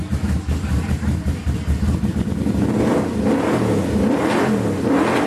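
Yamaha V-Max's 1198 cc V4 engine idling, then revved up and back down several times in the second half.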